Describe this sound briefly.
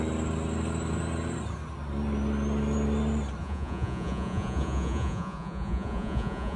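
Heavy truck's diesel engine pulling through the gears.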